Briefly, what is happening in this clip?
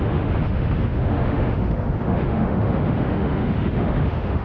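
Steady wind noise rushing over a GoPro action camera's microphone during a road bike ride.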